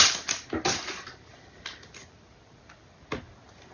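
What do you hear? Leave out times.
Packaging crinkling and rustling as it is handled.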